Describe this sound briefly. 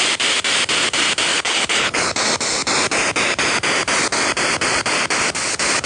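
Handheld SB7 spirit box scanning the radio band: a steady rush of radio static chopped into rapid, even pulses, with no voice coming through.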